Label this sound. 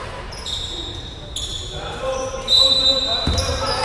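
horn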